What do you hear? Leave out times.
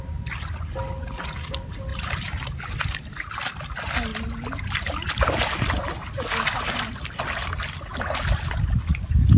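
Hands splashing and sloshing in a shallow, muddy trickle of water while groping for fish, with water trickling.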